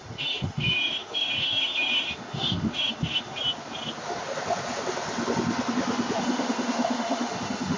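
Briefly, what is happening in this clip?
Background street noise.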